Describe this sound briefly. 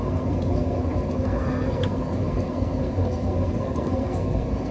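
Steady low hum with faint, scattered ticks and drips of water over it.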